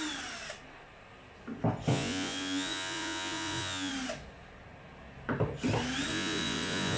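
Cordless drill-driver backing screws out of a washing machine's plastic base, with three runs of a couple of seconds each. Each run is a steady motor whine that falls away as it winds down, with clicks before the second and third as the bit is set into the next screw.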